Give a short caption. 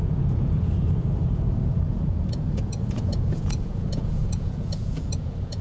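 Car driving through town, heard from inside the cabin.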